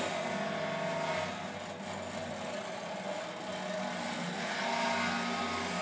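Amplified guitar strings worked by hand with extended techniques, giving a continuous noisy drone with faint held pitches that swells at the start.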